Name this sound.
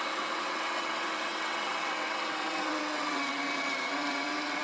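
meat grinder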